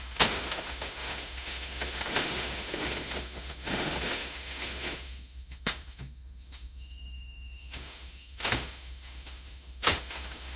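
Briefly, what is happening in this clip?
Sharp knocks of wooden boards and timber pieces being handled and dropped, about nine spread out at uneven gaps, over the steady high buzz of insects.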